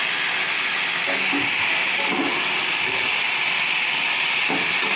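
Raw chicken pieces sizzling in hot mustard oil with onions in a kadai, a steady hiss. A few light knocks sound as the pieces are stirred in the pan.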